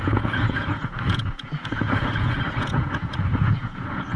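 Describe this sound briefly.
Steady, fluttering low rumble of a small boat at sea. Scattered sharp clicks come from handling a Penn Battle II spinning reel as its handle is turned.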